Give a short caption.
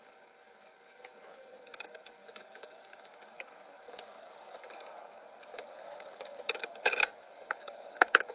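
Soft rustling of crinkled paper-shred bedding handled by hand, with scattered light clicks.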